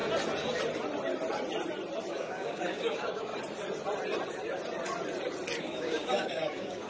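Many people talking at once in an indistinct, steady hubbub of chatter. It starts abruptly after a split-second dropout.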